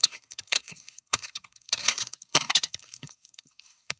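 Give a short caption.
Gritty scraping and crunching of gravelly clay being dug at to free a crystal, with small stones clicking. A few separate clicks come first.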